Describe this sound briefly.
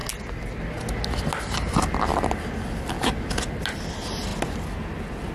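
Fingers picking and prying at the tight snap-on lid of a paper cup of rice porridge: scattered clicks and small scrapes, sometimes several in quick succession, as the lid resists coming off. A low steady hum runs underneath.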